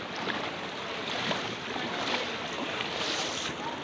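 Muddy floodwater splashing and sloshing around the legs of people wading through it, in uneven surges about once a second.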